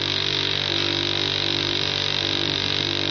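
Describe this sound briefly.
Bench grinder running with a steady hum and high whine while an engine valve from a Harley-Davidson Evo Sportster head is held against the spinning wheel.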